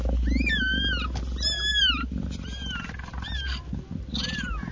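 Newborn kitten crying in about five thin, high-pitched mews, each rising then falling, with a low steady rumble underneath.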